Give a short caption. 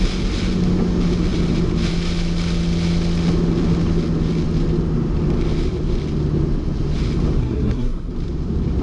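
Alfa Romeo 4C's turbocharged four-cylinder engine running at a steady pace on the road, with a continuous hiss of tyres and spray from the wet surface.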